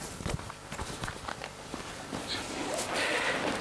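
A clip-on lapel microphone being handled and re-clipped onto a T-shirt: scattered knocks and clothing rustle picked up directly through the mic. The loudest knock comes about half a second in, and a longer rustle comes near the end.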